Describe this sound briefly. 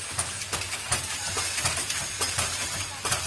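AmulyaPac SHS-8000 twin-head milk pouch packing machine running: a fast, continuous clatter of clicks and knocks over a steady hiss.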